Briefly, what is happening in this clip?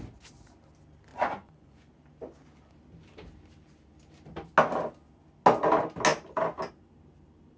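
Kitchen clatter.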